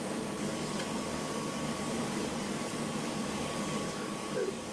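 Steady rushing noise of an electric fan running, with a faint steady whine, over food sizzling on an electric grill.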